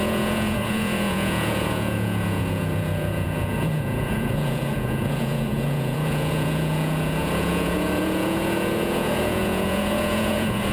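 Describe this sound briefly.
Vintage stock car's engine heard from inside the cockpit at racing speed.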